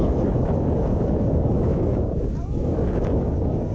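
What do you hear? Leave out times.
Wind buffeting a GoPro Hero5 Black's microphone during a chairlift ride: a loud, steady, low rumble that does not let up.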